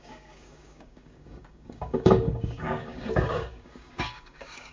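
Metal parts of a scanner's chassis clattering and knocking as they are worked loose by hand. There is a cluster of knocks and rattles from about halfway through, then a single click shortly before the end.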